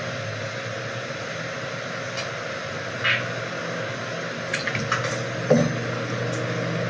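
A steady low hum with a few faint clicks of grooming scissors snipping around a small dog's face. A slightly louder knock comes about five and a half seconds in.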